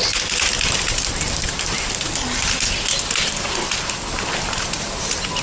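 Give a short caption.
African elephant rubbing its hide against a tree trunk: irregular scraping and crackling of skin on bark.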